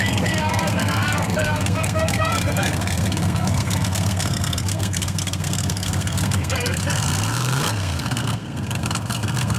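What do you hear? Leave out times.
A drag-racing car's engine running at a loud idle.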